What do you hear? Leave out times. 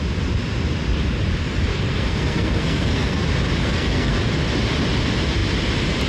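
Ocean surf washing onto a sandy beach, with wind buffeting the microphone.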